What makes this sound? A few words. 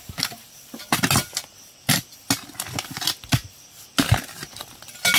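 chopping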